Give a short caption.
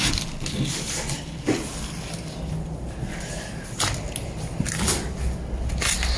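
Footsteps crunching and crackling through dry fallen leaves and broken debris, in irregular steps throughout.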